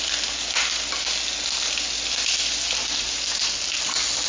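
Crab cakes and bacon frying in butter and bacon grease in a cast iron skillet: a steady sizzle with scattered sharp pops and crackles.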